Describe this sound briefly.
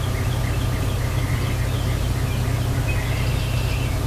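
A bird singing.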